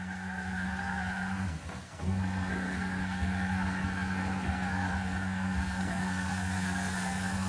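A steady mechanical hum from a kitchen appliance motor, with a short dip about one and a half seconds in.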